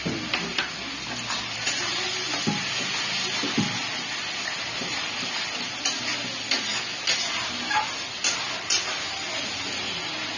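Chicken curry masala frying in a steel kadhai: steady sizzling, with a metal spatula scraping and clinking against the pan now and then, the sharpest clinks in the second half.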